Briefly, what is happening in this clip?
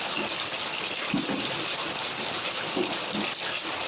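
Steady rain falling, an even hiss, with scattered irregular low taps and splashes.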